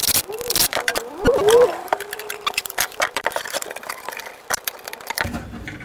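Irregular clicks, taps and rubbing from hand work: a flexible corrugated plastic hose being pushed and twisted onto a diesel heater's port, and the heater unit shifted on a wooden bench.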